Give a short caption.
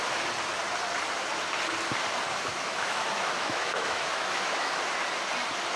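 Steady rush of flowing water in a polar bear's pool, with a few brief faint knocks.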